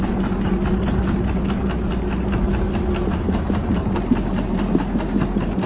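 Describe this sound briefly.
Automatic agarbatti (incense stick) making machine running: a fast, even mechanical clatter over a steady motor hum as it extrudes masala coating onto the sticks.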